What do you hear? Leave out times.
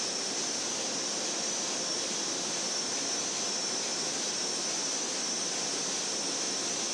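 Paper machine running in a mill: a loud, steady industrial din with a strong high-pitched hiss over it.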